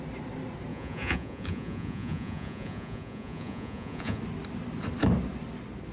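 Wood chisel paring out the corners of a router-cut bowtie inlay recess: scattered sharp clicks and snaps as the edge cuts and the chips break free, with the loudest knock near the end. A steady low hum of shop background runs underneath.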